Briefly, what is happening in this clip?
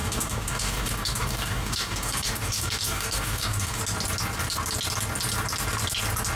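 Water trickling and spattering: a rapid, irregular patter of drips that grows denser, over a faint steady low hum.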